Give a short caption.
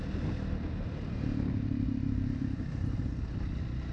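Motorcycle engine running as the bike is ridden at low speed.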